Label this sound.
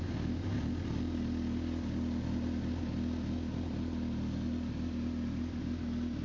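motorcycle engine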